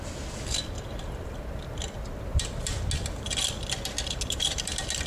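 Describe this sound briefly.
Hand-operated 8-ton winch ratcheting as its handle is worked back and forth.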